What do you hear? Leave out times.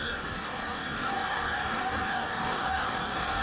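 Motorcycle riding along at steady road speed: wind rushing over the handlebar-mounted camera's microphone, with a steady hum underneath.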